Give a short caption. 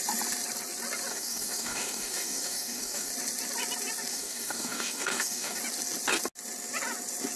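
Beef short ribs sizzling as they sear in hot oil in an electric pressure cooker's stainless pot on sauté.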